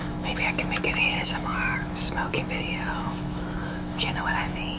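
A woman whispering softly, her words breathy and faint, over a steady low hum.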